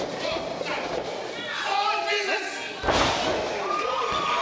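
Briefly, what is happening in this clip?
Thuds and slams of wrestlers hitting a wrestling ring's mat.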